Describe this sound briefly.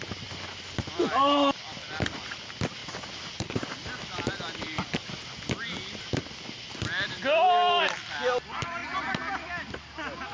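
Soccer balls being kicked and hitting the keeper's gloves and the turf.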